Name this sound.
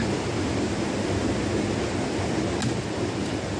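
knocking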